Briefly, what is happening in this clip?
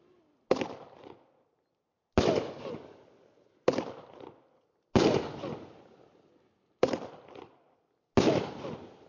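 Class B 350-gram seven-shot firework cake firing.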